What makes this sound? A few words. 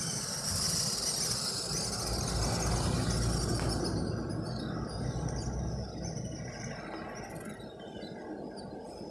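traffic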